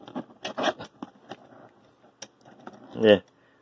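Plastic Transformers action figure being handled and posed: a run of small clicks and scrapes from its joints and plastic parts as it is set to stand, dying away after about two seconds.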